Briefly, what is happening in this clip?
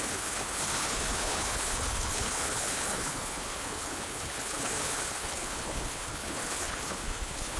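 Small bay waves lapping and washing onto the beach.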